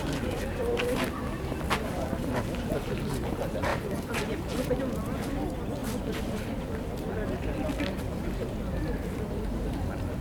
Cherry blossoms in the Japanese garden. May 6, 2022. The entry was made in front of the entrance to the garden.
Центральный федеральный округ, Россия